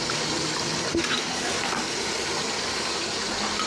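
Metal tongs clicking and soaked tomatoes, chiles, onion and garlic dropping into a glass blender jar: a few short, sharp taps, the loudest about halfway through, over a faint steady hiss.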